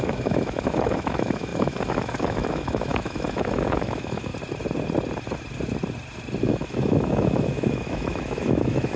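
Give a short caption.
Tuk-tuk's motorcycle engine running with road and wind noise, heard from the passenger carriage while riding.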